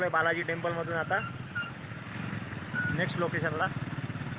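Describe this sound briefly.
A man talking in two short bursts over a steady low engine rumble.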